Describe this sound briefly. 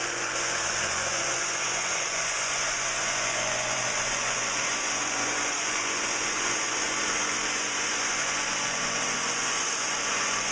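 Corded electric jigsaw running steadily, its blade sawing along a line through a sheet of plywood.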